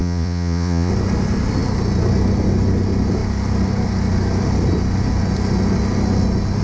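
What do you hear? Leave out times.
ATV engine running steadily at low, even revs while riding a rough dirt track.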